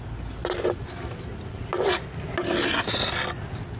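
Kitchen knife on a wooden chopping board: three sharp knocks of the blade on the wood, each followed by scraping as chopped green chillies are pushed off the board into a clay dish. The last scrape is the longest.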